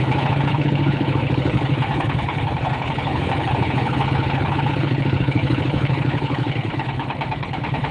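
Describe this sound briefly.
Single-cylinder diesel engine of a homemade ledok dump truck running steadily under way, an even fast chugging heard close up from the open driver's seat.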